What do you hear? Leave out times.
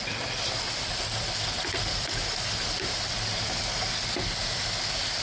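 Potatoes frying in goose fat and a pan of water boiling on a wood-burning tent stove: a steady sizzle with a few sharp pops scattered through.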